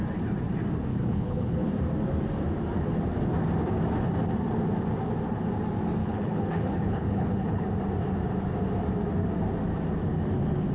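Budapest Metro Line 1 train running through the tunnel, heard from inside the car: a steady rumble of wheels on rail with a faint whine that wavers in pitch.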